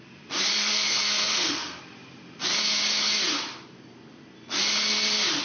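Electric hand blender on a chopper bowl, pulsed three times to blend mango for a smoothie; each burst runs about a second, and the motor's pitch falls as it spins down after each one.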